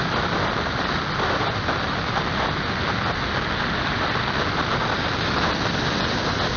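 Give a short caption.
Steady loud rush of airflow over the microphone of a camera riding on a model aircraft in flight.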